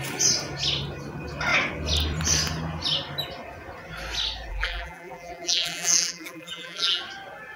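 Caged domestic canaries chirping: short, high call notes repeated about once a second.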